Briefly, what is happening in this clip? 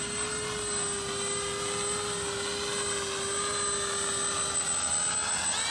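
Electric motors and twin propellers of a Banana Hobby V-22 Osprey RC tiltrotor in flight: a steady propeller whine.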